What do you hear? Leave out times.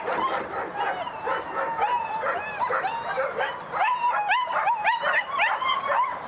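German Shepherd puppies yipping and whining, many short high calls in quick succession without a break, with a couple of sharp knocks among them.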